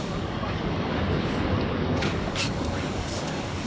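Steady beach surf with wind on the microphone, and a few short scrapes of a perforated metal sand scoop digging into sand about two to three and a half seconds in.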